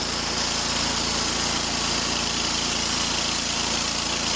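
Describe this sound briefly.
Wood-Mizer portable band sawmill's engine running steadily under load as the band blade cuts pine, with a high hiss from the cut.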